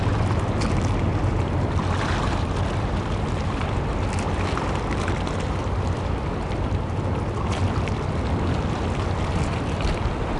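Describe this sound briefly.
Steady outdoor wind noise rumbling on the microphone over a soft wash of water, with a few faint ticks.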